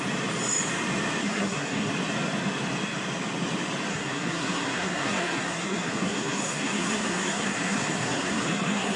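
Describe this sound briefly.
Florida East Coast freight train cars rolling steadily past a grade crossing: a continuous rumble of steel wheels on rail.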